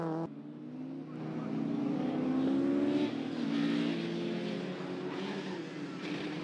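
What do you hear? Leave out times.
Rally cars accelerating hard, the engine note climbing and dropping back with each quick upshift, over several separate passes. Among them are a Subaru Impreza WRC and a Mk1 Ford Escort.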